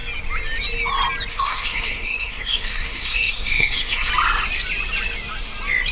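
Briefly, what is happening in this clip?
Many birds chirping and calling together: short, quick, overlapping chirps and trills, with a few lower whistled notes.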